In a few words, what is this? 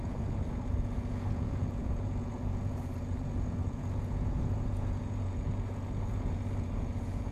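boat engine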